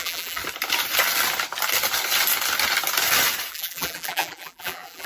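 Paper mailer envelope crinkling and rustling as it is handled open and the string packets are pulled out, with sharp clicks and taps of the packets throughout. The rustling dies down to a few clicks about three and a half seconds in.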